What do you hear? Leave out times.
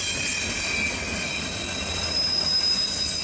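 Freight train of autorack cars rolling slowly through a curve: steady rumble of the wheels.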